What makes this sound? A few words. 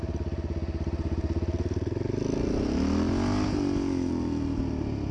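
motorcycle engine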